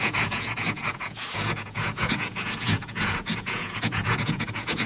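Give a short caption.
Pencil writing quickly on paper, as in shorthand: a faint, continuous scratching made of many short strokes.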